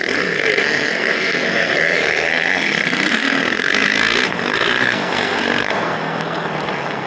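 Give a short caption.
Motocross bike engine running hard under the rider, surging and easing with the throttle through the track's straights and corners, heard from a helmet-mounted camera.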